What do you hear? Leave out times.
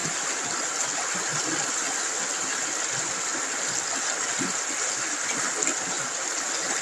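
River rapids.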